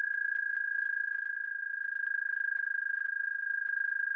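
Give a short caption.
Recorded call of an American toad.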